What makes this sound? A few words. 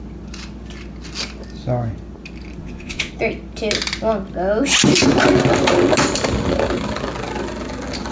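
spinning top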